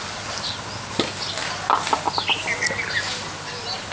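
Steel kitchen vessels knocking together: a light tap about a second in, then a sharp clank with a short ring, followed by a few lighter clinks. Birds chirp faintly in the background.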